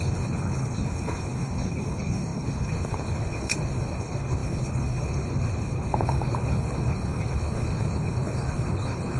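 Steady chorus of insects: several thin, high, unbroken tones. A single sharp click cuts through about three and a half seconds in.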